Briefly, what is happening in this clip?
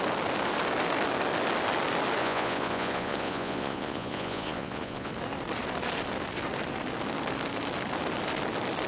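Yamaha R1 inline-four motorcycle engine in a Locost race car running hard at racing speed, mixed with a heavy rush of wind on the microphone.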